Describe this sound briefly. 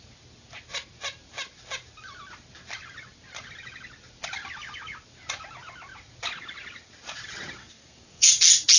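Budgerigars chirping and chattering in courtship.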